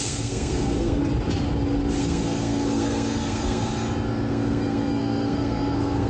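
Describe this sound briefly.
R46 subway train pulling into the station.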